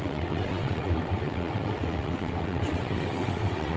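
Steady low hum and hiss of background noise, with no distinct events.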